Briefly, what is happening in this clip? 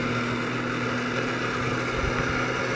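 Personal watercraft engine running at steady high revs, driving its jet pump to feed water up the hose to a flyboard, with a rush of water and wind noise over it. The engine note holds level but dips briefly a few times.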